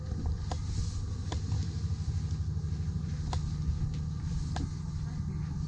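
Steady low machinery rumble with a faint pulsing to it, and a few short faint clicks spread through.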